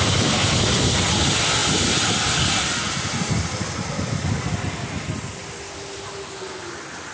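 Rushing wind on the microphone and the rumble of a Dumbo the Flying Elephant ride vehicle in motion. It dies down about two and a half seconds in as the vehicle comes down beside the ride's splashing fountains.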